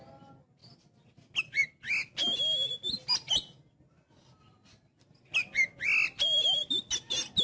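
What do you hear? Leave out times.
Oriental magpie-robin singing.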